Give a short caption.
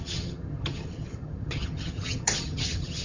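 Hands rubbing lotion into the skin: faint, soft swishing strokes one after another.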